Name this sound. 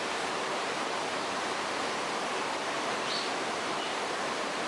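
ambient noise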